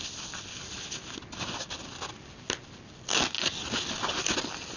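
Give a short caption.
Dry, unsoaked floral foam being crushed and broken by gloved fingers.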